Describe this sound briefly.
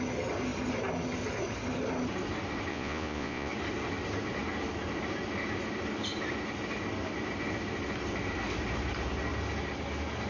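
Horizontal milling machine's many-toothed disc cutter cutting a slot for jaw-clutch teeth in a steel blank.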